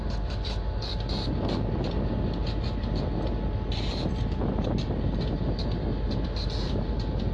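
Steady low rumble of diesel switcher locomotives running in the yard, with many quick, irregular ticks of raindrops hitting an umbrella close to the microphone.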